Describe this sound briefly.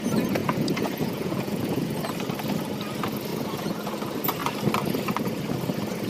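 Boat engine running steadily.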